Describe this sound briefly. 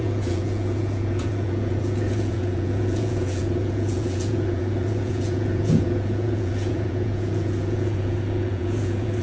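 Steady low machine hum.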